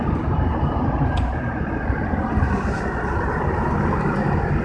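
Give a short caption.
Compact tractor engine running steadily while it pushes a HOAF Weedstar 100 gas-fired weed burner along the pavement, the burner alight.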